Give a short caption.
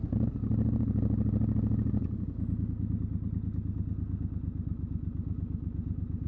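Triumph Scrambler 1200 XC's 1200 cc parallel-twin engine running at low steady revs.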